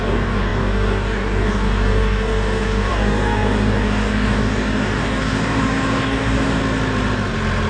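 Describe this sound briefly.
Caterpillar backhoe loader's diesel engine running as the front loader bucket is worked, its speed stepping up and down several times with load. A few short higher tones come and go over the engine.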